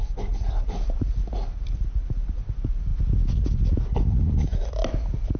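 Golden retriever gnawing and licking a rubber chew toy wrapped in rawhide treat rings, close up: a run of wet mouth sounds and small clicks of teeth on the toy, with one sharper click about five seconds in.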